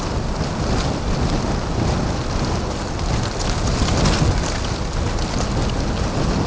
In an underground cement mine, wind is naturally blowing hardly in a chimney.
La Tronche, France, 28 March 2017